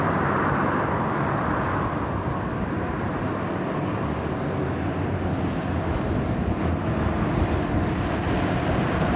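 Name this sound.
road traffic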